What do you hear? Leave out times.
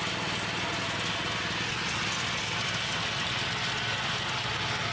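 Small Honda four-stroke engine running steadily, belt-driving a spinning drum of stone-cutting discs, with a steady hiss over the engine note.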